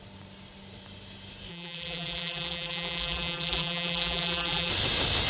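A hissing, rushing noise that swells steadily from faint to loud over several seconds.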